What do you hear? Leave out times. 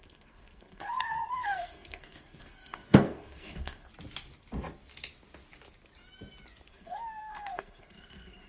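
Kittens crunching dry kibble from ceramic bowls, with many small sharp crunches and clicks, while one kitten meows several times between mouthfuls and gives a few short chirps.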